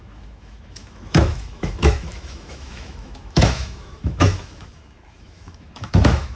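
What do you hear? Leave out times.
RV overhead cabinet doors being opened and shut in turn. A string of sharp knocks: one light one.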